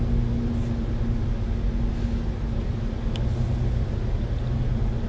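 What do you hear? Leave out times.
Double-decker bus cruising on a highway, heard from inside the upper deck: a steady engine drone with a constant hum and a low road rumble.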